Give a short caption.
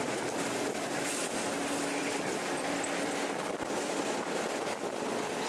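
Steady industrial noise of a hot forging press at work on a glowing ingot.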